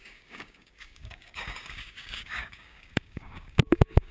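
A kayak being dragged and manhandled through brush: rustling and scraping, then five sharp knocks in quick succession near the end as the hull bangs against something hard.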